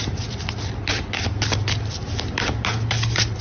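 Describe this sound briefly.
A deck of tarot cards being shuffled by hand: irregular sharp slaps and flicks of the cards against each other, over a steady low hum.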